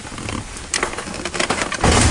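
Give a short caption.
C6 Corvette hood release worked from the driver's footwell: a dull thunk.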